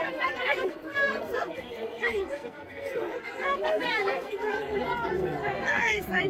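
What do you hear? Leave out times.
Several people talking at once in lively chatter, outdoors among a crowd.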